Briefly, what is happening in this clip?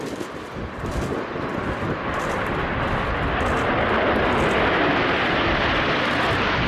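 Jet noise from a formation of CT-114 Tutor jets, each powered by a single J85 turbojet, passing overhead.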